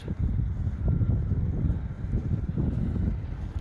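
Wind buffeting a phone microphone, an uneven low rumble with no pitch to it.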